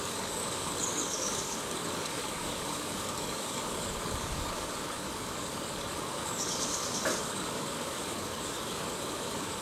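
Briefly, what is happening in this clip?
Steady rushing noise of a bicycle rolling along a trail.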